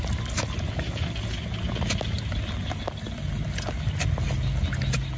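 A hand digger chopping into wet mud and earth, with several sharp irregular knocks as the blade strikes and clods land. A steady low rumble runs underneath.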